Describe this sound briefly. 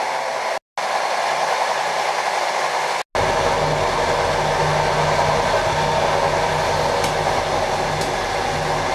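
Steady rumble and rush of a moving passenger train heard from inside the carriage, with a low hum in places.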